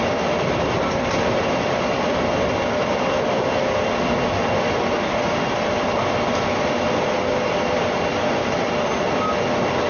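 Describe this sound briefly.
Passenger-saloon noise of a Class 345 (Bombardier Aventra) electric multiple unit running: a steady rumble and hiss with a faint, even whine through the first two-thirds.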